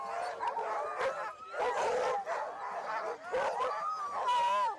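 A team of harnessed sled dogs barking, yipping and howling all at once, many voices overlapping in a continuous clamour, typical of sled dogs at hook-up before a run.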